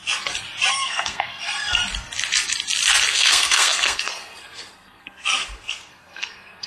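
Foil wrapper of a Certified football card pack crinkling as it is torn open and handled, loudest about three to four seconds in. Softer rustles and taps of cards being handled come before and after.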